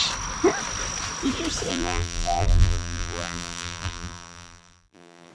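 Outdoor ambience with a steady high-pitched insect drone, faint voices and a brief laugh at the start, and a low rumble about two and a half seconds in. It cuts to near silence about five seconds in.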